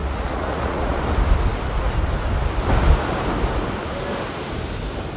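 Surf from small waves washing up a sandy beach and draining back, with a louder surge about halfway through. Wind rumbles on the microphone underneath.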